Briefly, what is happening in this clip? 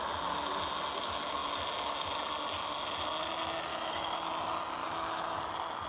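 Steady running of a radio-controlled model semi truck's diesel engine sound from its sound module, an even drone with faint pitch lines that drift a little.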